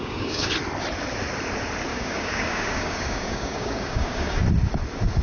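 Steady rush of white water churning over rocks. Near the end, low buffeting of wind on the microphone joins in.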